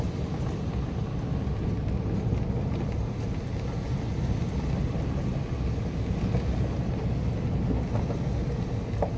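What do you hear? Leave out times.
Steady low rumble of a car driving slowly on an unpaved dirt road, heard from inside the cabin: engine running with tyre noise from the dirt surface.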